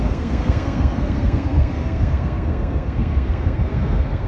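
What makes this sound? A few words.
airplane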